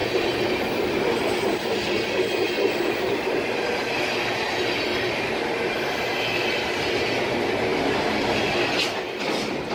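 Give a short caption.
Freight train of container flatcars rolling steadily past at close range: steel wheels rumbling and clattering on the rails.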